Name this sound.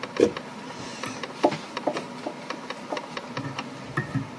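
fly tying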